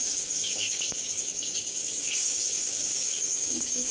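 Batter-coated pumpkin flowers frying in hot oil in an aluminium kadai, with a light crackle and a single sharp tap of the steel spatula about a second in. A steady high-pitched chirring runs over it.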